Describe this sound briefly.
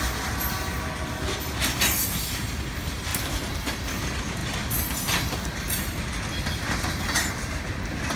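Freight train of hopper and tank cars rolling past close by, the wheels clacking and banging over the rail joints in a steady loud run.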